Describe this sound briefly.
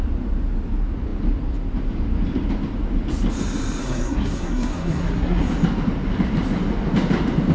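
New York City Subway R62A train running along the platform, its wheels clacking over the rail joints.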